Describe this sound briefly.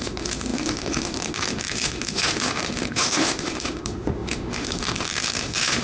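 2023 Topps Series 2 baseball hobby pack wrappers being torn open and crinkled by hand, in irregular bursts with short pauses between packs.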